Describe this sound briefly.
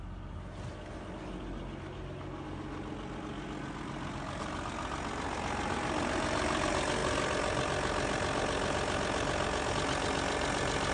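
Audi 2.5 TDI V6 diesel engine (AKN) idling steadily, about 900 rpm.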